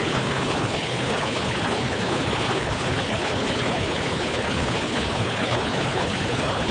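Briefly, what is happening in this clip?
Waterfall cascading over rock: a steady, unbroken rush of falling water.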